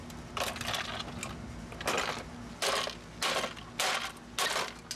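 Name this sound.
blender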